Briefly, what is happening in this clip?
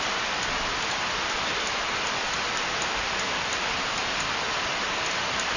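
Steady hiss with faint, irregular ticking from a computer mouse being worked.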